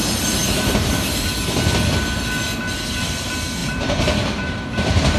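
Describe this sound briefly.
BNSF freight train of double-stack container cars and autoracks rolling past, its wheels squealing in a set of high ringing tones.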